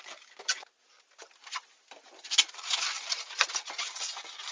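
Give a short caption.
Latex modelling balloons being twisted and handled: rubbing and squeaking of the stretched rubber as the bubbles are twisted and locked. It comes in spells.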